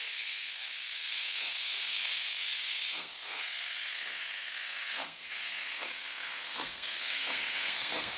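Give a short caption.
Steady hiss of steam venting from narrow-gauge steam locomotives standing together.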